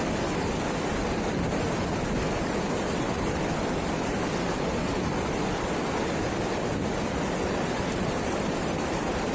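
Steady rush of fast-flowing river water: an even, unbroken noise with no rise or fall.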